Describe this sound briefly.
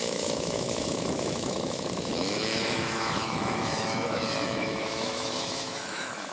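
Radio-controlled model aeroplane's engine and propeller running at high power as the model flies past.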